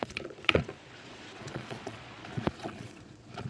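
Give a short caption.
Chopped lemon pieces tipped off a wooden cutting board into a plastic jug of cake batter.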